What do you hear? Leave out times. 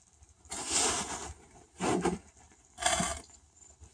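Rustling and scraping of hands setting up a wooden line holder at a snowy ice-fishing hole.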